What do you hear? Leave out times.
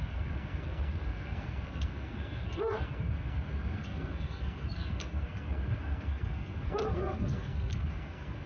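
Short animal calls, about seven of them at irregular intervals, over a steady low rumble.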